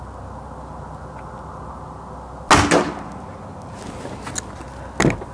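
A .22 break-barrel air rifle (Gamo Magnum Gen 2) fires a single shot about two and a half seconds in: one sharp, loud crack with a brief ring-out. A few faint ticks and a smaller knock follow near the end.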